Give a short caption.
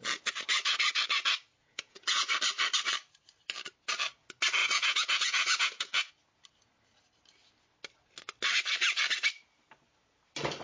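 A round file rasping back and forth along the edges of a rectangular cutout in a metal switch-box cover plate, deburring the rough edges left by a cutoff wheel.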